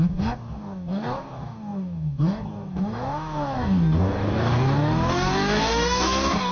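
Engine revving: a few quick blips rising and falling in pitch, then a long steady climb in pitch with a sudden drop, like a gear change, about six seconds in, before it climbs again.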